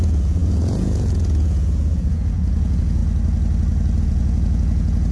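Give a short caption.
Harley-Davidson Electra Glide Standard's Milwaukee-Eight 107 V-twin idling loudly through Vance & Hines Torquer 450 slip-on mufflers.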